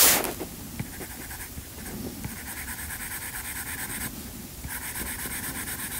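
Stylus nib scratching faintly on an iPad's glass screen as short hatching strokes are drawn, with one louder, quicker stroke about a quarter second in.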